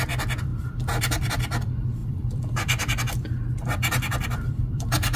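A gold coin scraping the latex coating off a scratch-off lottery ticket in quick back-and-forth strokes. The strokes come in about five bursts with brief pauses between them.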